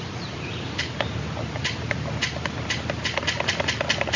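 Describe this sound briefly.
Sharp clicks of a Thermacell mosquito repeller's push-button igniter being pressed over and over while it fails to light.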